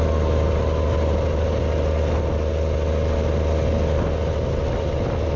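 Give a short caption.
New Holland T7030 tractor's six-cylinder diesel engine running steadily under way on the road, heard from beside its vertical exhaust stack.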